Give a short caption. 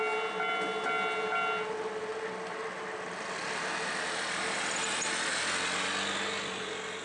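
Japanese level-crossing warning bell clanging as a Hankyu electric train runs past over the crossing on a sharp curve, with a steady high squeal from its wheels.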